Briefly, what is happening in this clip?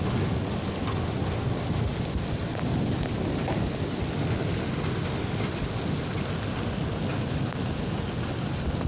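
Hailstorm: hailstones pelting a wet paved lane in a steady dense clatter, with sharper single hits standing out here and there.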